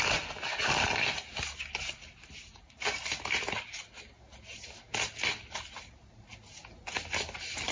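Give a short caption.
Oracle card deck being shuffled by hand.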